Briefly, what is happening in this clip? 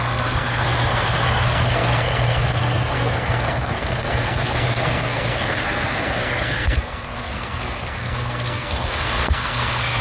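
Lionel O-gauge model train, a New York Central Flyer 4-4-2 steam-type locomotive with freight cars, running on its track: a steady motor hum under the rattle of wheels on the rails, growing louder as the train nears.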